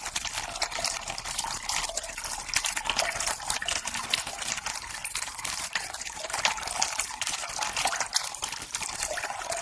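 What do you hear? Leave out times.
Steady, water-like trickling hiss made of dense fine crackles, with almost no low end.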